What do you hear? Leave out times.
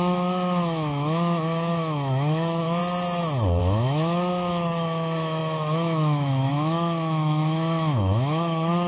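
Poulan Pro 5020 two-stroke chainsaw cutting through a pine log.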